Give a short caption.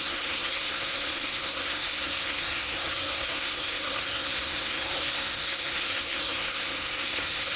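Small stream spilling over a low concrete weir, a steady splashing trickle of falling water into a shallow pool.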